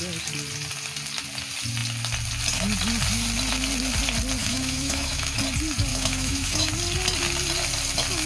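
Chopped onions sizzling as they fry in hot oil in an aluminium karahi, with a metal spatula stirring and scraping against the pan.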